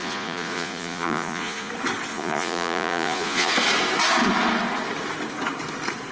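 Hands mixing marinated chicken pieces in a large metal pot: irregular wet squelching and slapping, with a few sharp knocks against the pot.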